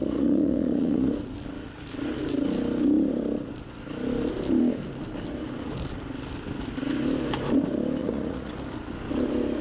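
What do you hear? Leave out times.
Gas Gas 350F single-cylinder four-stroke enduro motorcycle engine ridden hard on a sandy trail, its revs rising and falling constantly with the throttle, with clattering from the bike over rough ground.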